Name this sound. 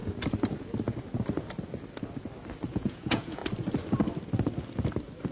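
horse hooves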